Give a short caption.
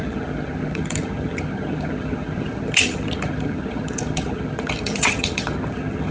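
Cooked king crab leg shell being snapped and pulled apart by hand.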